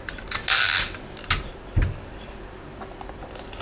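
A short, loud rip of clear tape pulled off a desk tape dispenser about a second in, followed by a few light clicks and a soft knock as hands press it onto the cardboard box.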